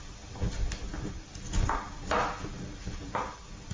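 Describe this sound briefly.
Large kitchen knife chopping raw vegetables into chunks on a wooden chopping board.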